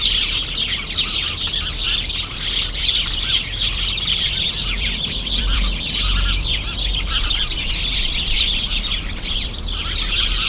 Rue de l'Église, Chindrieux, France - Moineaux
Piailleries de moineaux dans un massif de bambous.